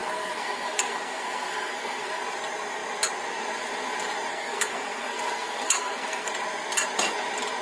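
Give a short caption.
Handheld gas torch burning with a steady rush as it heats a crankshaft counterweight to free a press-fitted crank pin.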